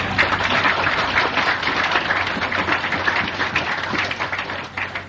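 Audience applauding, a dense patter of many hands that starts just after a brief dropout in the cassette recording and thins out near the end, over a steady low hum.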